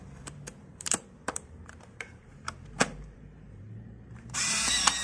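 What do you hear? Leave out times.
Plastic clicks and knocks as an i-Type film pack is seated in a Polaroid Now+ Gen 2 instant camera and the film door is shut.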